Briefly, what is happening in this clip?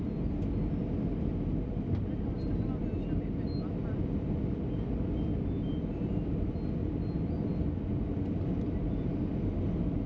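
Steady noise inside an airliner cabin on final approach: the turbofan engines and the rush of air past the fuselage, an even low rumble.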